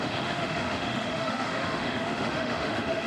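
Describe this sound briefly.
Freight train cars rolling past at steady speed, wheels running on the rails, with a steady high whine held throughout.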